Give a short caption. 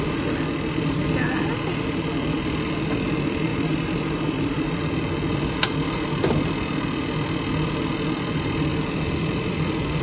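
Beef frying in a pan on a gas stove, a steady sizzling hiss over a constant low mechanical hum.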